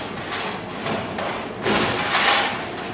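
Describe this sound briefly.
Floor scraper machine's blade breaking ceramic floor tile and thinset off a concrete slab.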